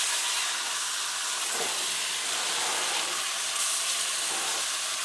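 Beef roast searing in butter and oil in a cast iron pot, a steady sizzle from the freshly turned side.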